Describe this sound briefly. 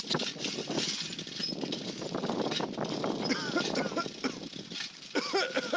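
Indistinct talking over the rumbling, clattering noise of a camera carried on a moving bicycle, with a few sharp clicks.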